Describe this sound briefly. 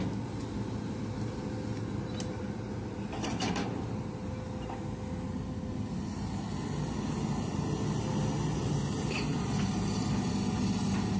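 Hitachi hydraulic excavator's diesel engine running steadily under hydraulic load as the bucket digs and dumps soil, with repeated sharp clanks and knocks from the bucket and linkage.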